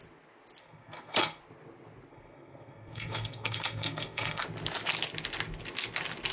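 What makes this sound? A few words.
plastic packet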